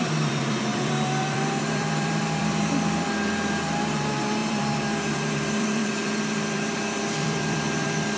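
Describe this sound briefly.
ENC hydrogen fuel cell bus standing at a stop, its electric machinery giving a steady hum and several level whines that drift a little in pitch.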